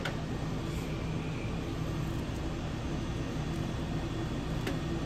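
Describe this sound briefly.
Steady hum of commercial kitchen equipment and ventilation at a fast-food prep line.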